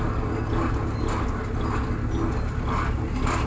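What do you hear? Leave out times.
Benchtop drill press running with a steady motor hum while its spiral auger bit bores into a pine board, the cutting giving a dense, uneven scratching.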